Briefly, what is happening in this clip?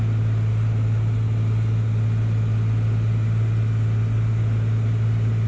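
IHC 353 tractor's diesel engine running at a steady, unchanging pace while the tractor drives along the road, heard loud from the driver's seat.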